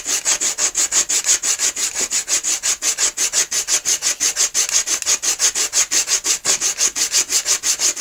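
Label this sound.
sharpening stick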